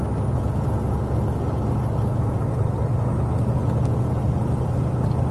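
Steady drone of a semi truck's diesel engine and tyres, heard from inside the cab while cruising.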